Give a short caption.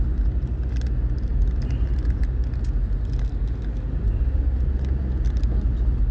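Steady low rumble of a car driving at road speed, heard from inside the cabin: engine and tyre noise on a paved highway.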